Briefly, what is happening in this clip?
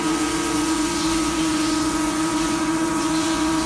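Large gantry CNC milling machine cutting a metal plate.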